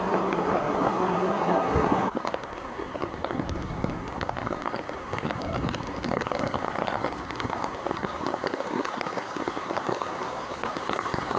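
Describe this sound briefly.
Steady rain falling on wet concrete pavement and barriers: an even hiss with many sharp individual drips and splats.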